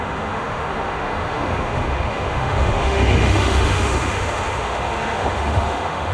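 Street traffic with a double-decker bus passing close by: a low engine rumble that swells in the middle and fades off again.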